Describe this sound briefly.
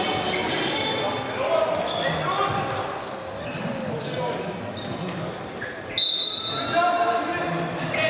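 Handball game sounds echoing in a large sports hall: the ball bouncing on the wooden court, with players and spectators shouting throughout.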